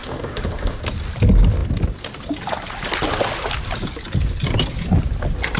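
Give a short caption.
Water lapping and slapping against a plastic kayak hull, with wind on the microphone and several short, loud low thumps.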